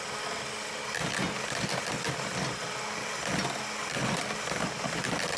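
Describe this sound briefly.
Electric hand mixer's motor running steadily, its beaters whipping soap and water into foam in a plastic bowl.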